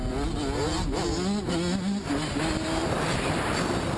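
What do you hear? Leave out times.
Dirt bike engine accelerating hard, its pitch climbing and dropping several times as it shifts up through the gears, heard from a camera mounted on the bike with heavy wind rumble over the microphone.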